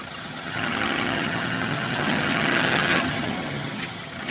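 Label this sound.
car engine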